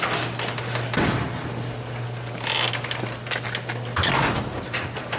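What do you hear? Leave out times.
A garage walk-in door being handled and pulled shut: a few sharp knocks and thumps.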